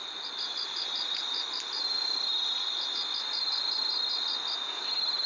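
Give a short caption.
A chorus of autumn night insects, crickets among them: several high songs overlap, some as rapid pulsed trills and some as steady ringing tones.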